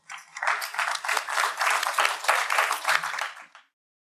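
Audience applause, dense clapping from many hands, starting just after the talk's closing thanks and stopping abruptly near the end.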